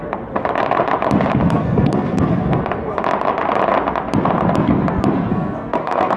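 Aerial fireworks display: shells bursting overhead in quick succession, with many sharp bangs and crackles packed closely together.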